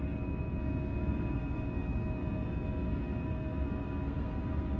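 Airbus A320's CFM56-5B turbofan engines climbing out after takeoff, heard from inside the cabin: a steady, loud roar with several steady whining tones over it.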